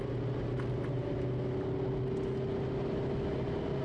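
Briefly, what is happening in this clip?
VW Golf Mk5's remapped 2.0 TDI Pumpe-Düse diesel engine under hard track driving. Its note rises and falls as the revs change.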